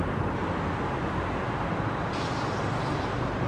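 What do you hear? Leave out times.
Double-stack intermodal freight train rolling over the rails, a steady rumble of wheels and cars.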